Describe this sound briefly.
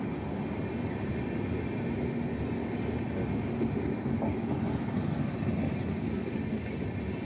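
Electric-hauled passenger train with LHB coaches running past close by: a continuous loud rumble of steel wheels on rail with clickety-clack over the joints and some wheel squeal.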